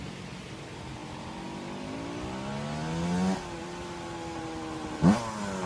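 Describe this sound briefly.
Honda CR125 two-stroke motocross bike approaching and getting louder, its throttle blipped in sharp revs that rise and fall.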